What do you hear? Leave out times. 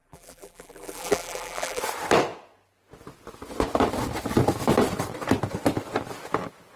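Small latex balloons squeezed and rubbed in the hands, popping one after another with loud sharp bangs, about six in all, with softer rubbing and stretching of the rubber between pops.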